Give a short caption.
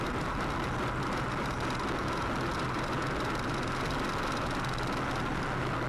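Steady road and engine noise of a car driving at highway speed, heard from inside the cabin and recorded very loud.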